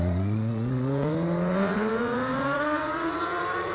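Honda CBR600 F4 inline-four engine accelerating hard, its revs climbing steadily in one long pull through a single gear.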